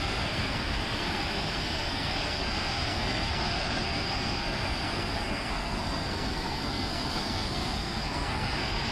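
Tall waterfall plunging into a deep pool, its falling water making a steady rushing noise.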